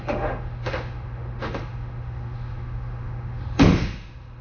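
A few light knocks, then a car door shutting with one loud thump about four seconds in, over a steady low hum.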